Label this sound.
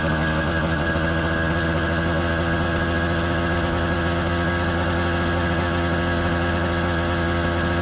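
motorized bicycle engine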